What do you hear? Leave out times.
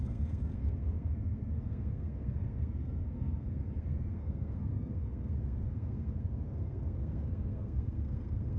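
The Airbus A350-900's Rolls-Royce Trent XWB turbofans at takeoff thrust during the takeoff roll, heard from inside the cabin. A loud, steady low rumble with steady engine tones running over it.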